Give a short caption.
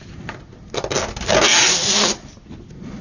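Fabric seat cover being handled and fitted onto the plastic seat shell of a 4moms mamaRoo baby rocker: rustling and small clicks.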